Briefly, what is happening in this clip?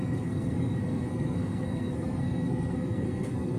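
Airbus A321-211's CFM56 jet engines and airflow heard from inside the cabin in flight: a steady rushing noise with a constant hum and a thin high whine, unchanging throughout.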